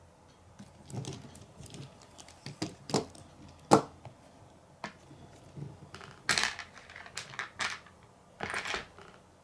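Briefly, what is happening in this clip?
Plastic K'nex pieces clicking and rattling as they are handled and fitted by hand: scattered quiet clicks and short rustles.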